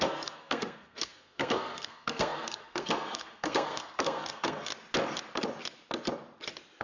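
Homemade giant automatic centre punch firing over and over as it is pressed down onto a wooden block: its spring-loaded hammer releases onto the anvil with a sharp snap each time, about two or three strikes a second, punching marks into the wood.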